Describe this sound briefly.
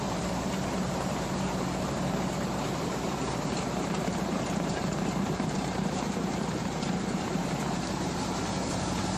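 A 1995 Wirtgen 2000DC cold milling machine running steadily, its diesel engine giving a low drone. The milling drum with its cutting picks is turning.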